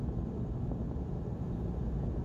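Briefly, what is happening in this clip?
Steady low drone of engine and tyre noise, heard from inside a vehicle's cab at highway speed.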